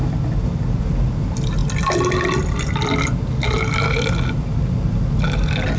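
Hydrogen peroxide poured from a bottle into a tall glass measuring cylinder, splashing and gurgling in several uneven spurts as the cylinder fills.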